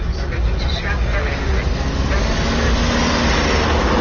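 Street traffic: a steady low rumble, with a passing car growing louder through the second half.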